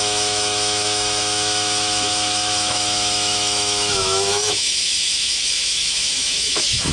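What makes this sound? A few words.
outboard motor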